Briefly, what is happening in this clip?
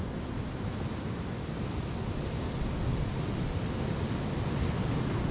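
Atlantic surf breaking and washing up a sandy beach, a continuous rush of waves with wind buffeting the microphone.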